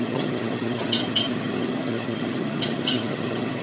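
Clothes iron being handled while pressing fabric on an ironing board: two pairs of short, sharp clicks about a second and a half apart, over a steady low hum.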